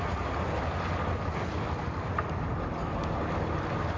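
Mercury 275 hp outboard on a bay boat running at idle in the water, a steady low hum, with wind noise on the microphone.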